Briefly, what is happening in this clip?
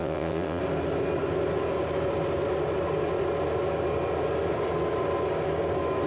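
Bobcat T770 compact track loader's diesel engine running steadily under load as the machine tracks over the ground and a hydraulic tree-puller claw rips a tree out by its roots. The drone is even throughout, with a few sharp clicks and cracks over it.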